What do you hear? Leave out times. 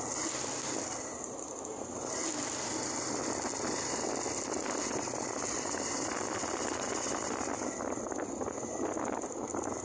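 Wind rushing over the microphone of a moving Suzuki GN125 motorcycle, a steady hiss with the bike's single-cylinder four-stroke engine running faintly underneath.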